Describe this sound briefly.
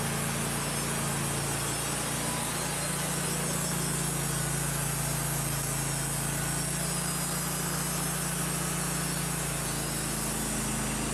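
Engine-driven portable bandsaw sawmill running steadily as it saws a walnut log into slabs.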